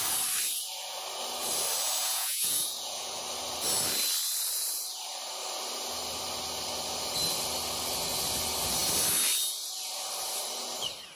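Miter saw with a non-ferrous metal-cutting blade running and cutting into Schluter metal tile trim in several short passes, its pitch rising and falling each time. The saw stops near the end.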